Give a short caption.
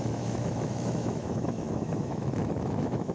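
Motorcycle engine running steadily while riding.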